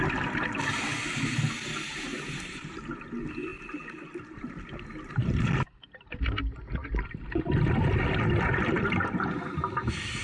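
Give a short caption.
A scuba diver breathing through a regulator, heard underwater.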